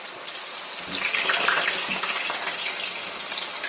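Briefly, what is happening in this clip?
Boiled, peeled potatoes deep-frying in hot oil in a steel kadai: a loud sizzle that starts abruptly as they go in and slowly dies down, with a few sharp pops.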